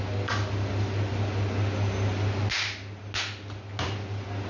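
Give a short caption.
Knife and meat being handled on a plastic cutting board while trimming a cut: a series of sharp knocks and clicks.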